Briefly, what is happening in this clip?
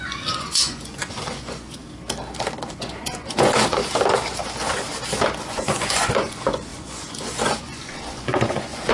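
A cardboard parts box being handled and opened by hand: the flap is pulled open with rustling and scraping, and several sharp knocks and rattles come at irregular moments.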